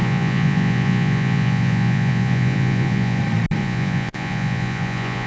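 A steady low mechanical hum, with two brief dropouts in the sound about three and a half seconds in.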